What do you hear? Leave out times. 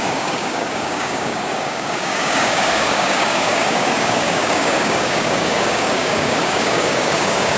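Small sea waves breaking and washing over a pebble and shell beach.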